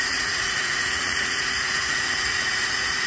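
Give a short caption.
DeWalt cordless drill running steadily, spinning a drill-paddle propeller that pushes an inflatable raft: an even, high motor whine over a hiss.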